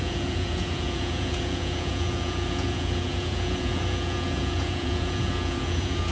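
Vacuum pumps of a vacuum-forming thermoformer running steadily: a constant low hum with a few faint steady tones above it.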